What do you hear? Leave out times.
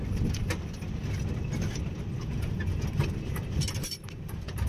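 Old jeep driving along a hill road, heard from inside the open-sided cab: the engine and tyres give a continuous rumble while loose body fittings rattle and click. Louder low rumbling surges come and go.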